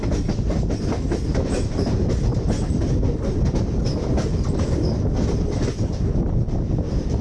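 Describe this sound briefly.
Mumbai suburban electric local train running along the track, heard from its open doorway: a steady rumble of wheels on rail with frequent rapid clicks over the rail joints and a thin high wheel squeal that comes and goes.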